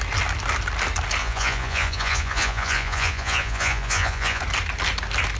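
A crowd applauding: many hands clapping as a dense, irregular patter of claps, cheering a victory line in an outdoor speech.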